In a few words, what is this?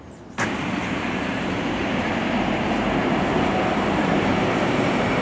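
traffic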